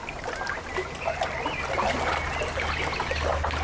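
Lake water lapping and trickling at the shore, with scattered bird calls that sound like ducks or geese, and a low steady rumble underneath from about a second in.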